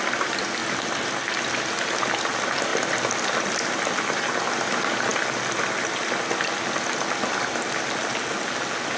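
Yam chips deep-frying in a pot of hot oil: a steady sizzling and bubbling, dotted with small crackles and pops.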